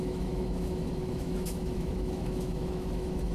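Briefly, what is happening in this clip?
Cabin noise of an Airbus A321-231 with its IAE V2500 engines at idle on the ground.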